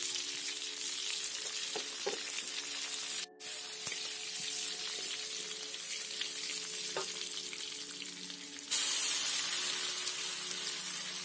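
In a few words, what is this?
frying food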